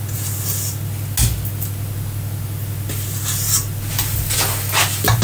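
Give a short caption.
Thick cookie-dough-like blondie batter being scraped and scooped out of a stainless steel mixing bowl into a paper-lined baking tray: soft scrapes and rubs with a few light knocks, over a steady low hum.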